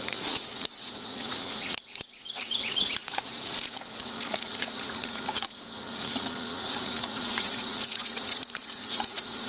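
Tennessee Walking Horse crunching ice cubes in its mouth: irregular crackling and snapping over a steady background hiss.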